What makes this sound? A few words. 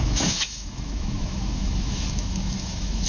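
black powder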